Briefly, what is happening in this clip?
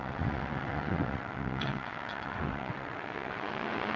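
Wind buffeting a camcorder's microphone in low, gusty rumbles.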